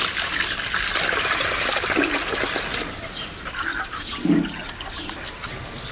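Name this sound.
running water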